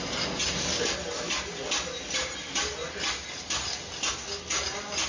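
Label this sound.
clicks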